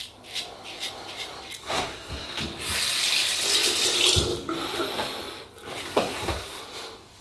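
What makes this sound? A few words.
safety razor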